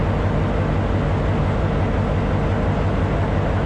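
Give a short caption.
Sri Lanka Railways Class M6 diesel locomotive engine idling steadily, with an even, rapid low throb.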